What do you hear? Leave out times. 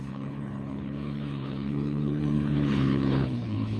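Off-road dirt bike engines revving up and down as they ride.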